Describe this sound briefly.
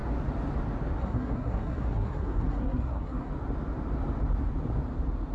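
Steady low rumble of a car driving, with road and engine noise and no breaks.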